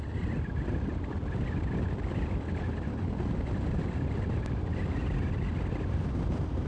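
Strong wind buffeting the microphone of a moving motorcycle, a steady low rumble with the engine running underneath.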